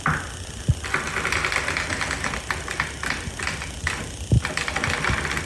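Hand-cranked circular sock machine being turned, its needles clicking through the cam in fast runs of clicks, in two stretches with a few louder knocks between them.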